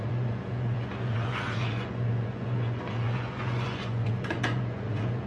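Metal spatula scraping and scoring a frozen ice-cream sheet on the steel cold plate of a rolled-ice-cream machine, a few short scrapes with a sharp click about four and a half seconds in, over the machine's steady low hum that pulses about twice a second.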